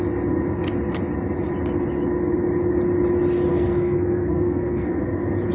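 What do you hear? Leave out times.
A steady machine-like hum holding one constant tone, with short crinkles and rustles now and then from a clear plastic zip-top treat bag being handled.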